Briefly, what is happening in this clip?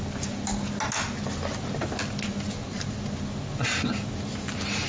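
Panini Prizm Premier League trading cards being slid and flipped through by hand: short, irregular swishes and rubs of card on card, over a steady low hum.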